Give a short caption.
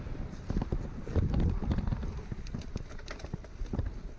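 Wind rushing over the action camera's microphone as a gravel bike rolls at speed along a wet road, with tyre hiss underneath.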